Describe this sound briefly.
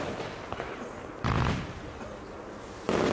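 Aerial firework shells bursting overhead.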